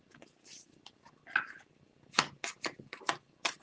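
Trading cards being handled by hand: a quick run of sharp, faint clicks and flicks in the second half as a small stack of cards is squared up and sorted.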